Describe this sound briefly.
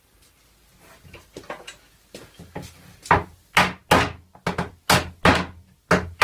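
Hammer driving nails into pallet-wood slats.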